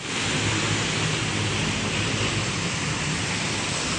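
Steady, even roar of street traffic noise with a faint low hum in it, starting abruptly as the sound begins.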